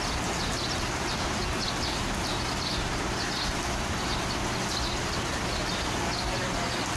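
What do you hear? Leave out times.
Steady rain falling on a stone-tiled courtyard, with rainwater running across the floor.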